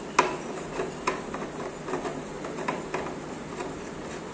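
Tapered wooden furniture legs being screwed by hand into mounting plates on the underside of a flat-pack TV unit: irregular light clicks and ticks as they turn, the sharpest about half a second in.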